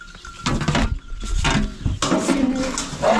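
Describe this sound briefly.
Irregular sharp thunks and knocks.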